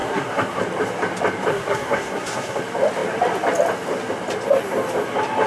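Hankyu 9300 series electric train running along the line, heard from inside the front car: a steady rumble of wheels on rail with scattered light clicks over the track. A thin steady whine comes in near the end.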